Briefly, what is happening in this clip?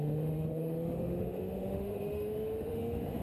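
Honda CBR1100XX Blackbird's inline-four engine running hard at track speed, its revs rising and falling through the corners over steady wind noise.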